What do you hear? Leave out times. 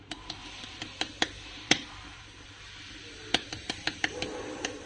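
A series of irregular sharp clicks and taps, a dozen or more.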